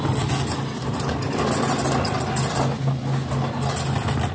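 Toy bubble lawn mower running, its small motor giving a steady low hum, with a rattly clatter as its plastic wheels roll over concrete.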